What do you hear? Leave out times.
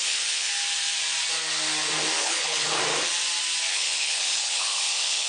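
Handheld electric rotary tool grinding a wooden bulkhead: a steady motor whine with a rasping hiss, its pitch sagging and recovering several times as the bit bears on the wood.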